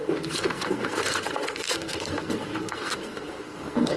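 Handling noise: scattered small clicks and rustles as hands work a red power cable with its crimped terminal, with a slightly louder knock near the end.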